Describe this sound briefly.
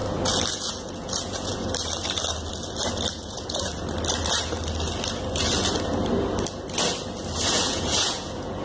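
Plastic bubble wrap crinkling and crackling as hands pull a small boxed phone out of it and turn the box over, with irregular clicks and rustles. A faint steady hum runs underneath.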